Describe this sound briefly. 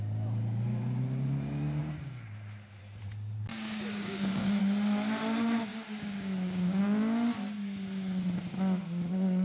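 Rally cars at speed on a stage, one after another, engines revving hard and dropping in pitch at each gear change, with the sound changing abruptly where one car's pass gives way to the next.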